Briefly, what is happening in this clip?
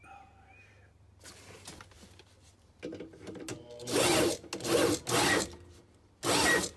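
Ryobi power drill with a socket adapter spinning a scissor jack's screw to raise the car, run in a string of short bursts with pauses between them.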